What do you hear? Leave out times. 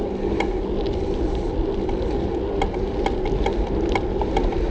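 Bicycle on the move.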